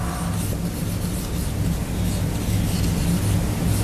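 Marker pen writing on a whiteboard: faint rubbing strokes of the felt tip across the board.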